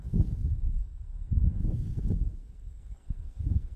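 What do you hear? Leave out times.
Footsteps wading through tall dry grass, the stalks swishing against legs, in irregular strokes over a heavy low rumble on the microphone.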